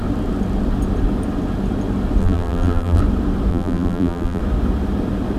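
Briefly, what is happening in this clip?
Steady cabin noise of a moving car: engine and tyre rumble with the air-conditioning blower running, picked up by a windshield-mounted dash cam's built-in microphone. A few faint ticks come through now and then.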